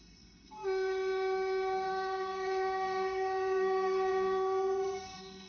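Approaching train's horn sounding one long, steady blast of about four seconds, starting about a second in.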